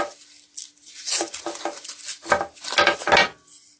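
Sawn wooden fretwork pieces being handled and shifted about on a scroll saw table: scattered rustling and light knocks, with the loudest knocks about three seconds in.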